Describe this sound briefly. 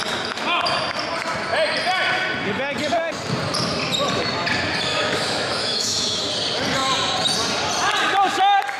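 Live basketball game sound in a gymnasium: a ball bouncing on the hardwood court amid indistinct players' voices, echoing in the large hall.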